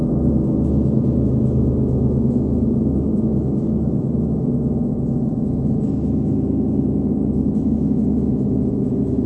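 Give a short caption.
39-inch Nepalese wind gong ringing on in a dense, sustained wash of low tones, set going with a hard rubber ball mallet, with a steady throbbing pulse underneath.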